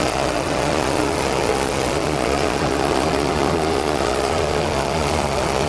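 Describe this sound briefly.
Beretta T44 drilling rig running steadily, its engine and hydraulics giving a constant drone.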